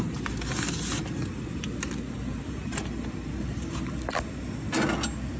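Small portable butane camp stove burning with a steady low rush, with a few sharp metal clicks and taps as a papad is turned on the burner with tongs.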